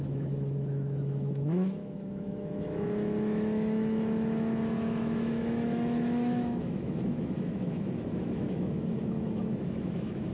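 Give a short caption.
Nissan 370Z's 3.7-litre V6 exhaust under way on the road.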